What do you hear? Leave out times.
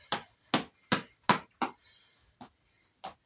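A boxing reflex ball on an elastic headband cord being punched in quick, even rhythm.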